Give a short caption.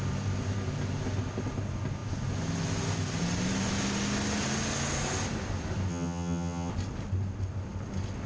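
Vehicle engine and road noise from the moving vehicle carrying the camera.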